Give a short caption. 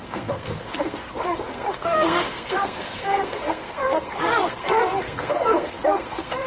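Newborn English setter puppies squeaking and whimpering as they nurse: a continual run of short, high squeals that rise and fall in pitch, several pups at once.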